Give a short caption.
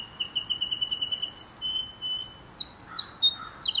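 A songbird singing.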